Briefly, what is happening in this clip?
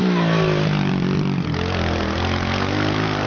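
Small four-stroke pit bike engines revving as the bikes ride past on a dirt track.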